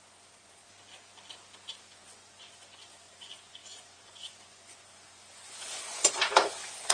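Hands handling metal parts on a milling machine: faint scattered taps and clicks. About five and a half seconds in come a rustle of movement and a few sharp metallic clicks.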